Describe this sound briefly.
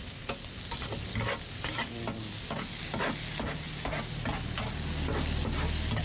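Metal spatula scraping and clacking against a large flat griddle pan as noodles and greens are stir-fried, with many irregular sharp clacks over a steady sizzle. A steady low hum runs underneath.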